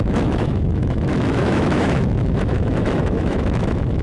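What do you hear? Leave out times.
Freefall wind blasting over a skydiver's head-mounted camera microphone: a loud, unbroken rush and rumble.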